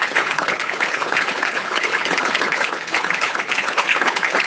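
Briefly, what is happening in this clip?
A large audience applauding.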